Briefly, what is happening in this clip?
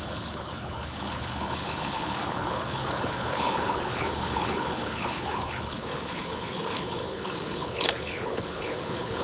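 Worx Landroid robot lawnmower running over grass.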